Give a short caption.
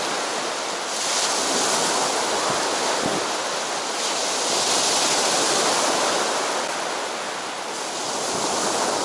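Sea of Azov surf breaking and washing up on a shelly beach.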